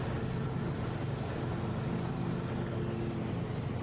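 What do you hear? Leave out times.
A small boat's motor running steadily while under way.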